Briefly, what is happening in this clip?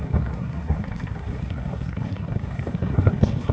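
Fireworks bursting at a distance.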